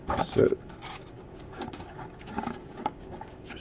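A few faint, scattered clicks and light rubbing as a small metal gauge is handled and set against a wooden hull.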